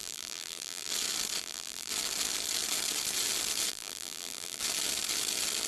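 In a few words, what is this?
welding arc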